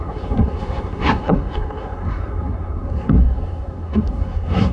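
2x6 wooden boards being handled and laid down on an OSB plywood deck, giving a few scattered wooden knocks and thuds, the sharpest about one and a half seconds in and another just past three seconds, over a low steady rumble.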